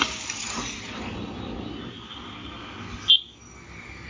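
A click from the ignition key being turned in a Hero Honda scooter's key switch, over steady outdoor noise, then a short sharp sound a little over three seconds in.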